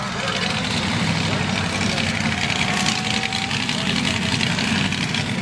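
Small-block Chevy 350 V8s swapped into S10 pickups, running steadily at low revs with a deep exhaust rumble.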